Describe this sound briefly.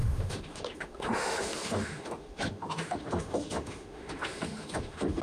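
Small water splashes and clicks around a small fishing boat.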